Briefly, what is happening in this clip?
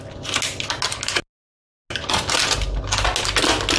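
Irregular clicks, knocks and crinkling from hands handling things at a kitchen counter.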